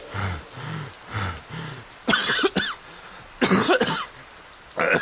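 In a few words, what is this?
voice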